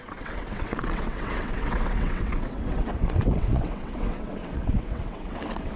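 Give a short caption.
Wind buffeting an action camera's microphone while riding a mountain bike on a dirt trail.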